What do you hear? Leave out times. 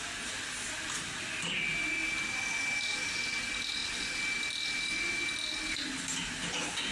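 Automatic blower wheel assembly machine running with a steady hiss.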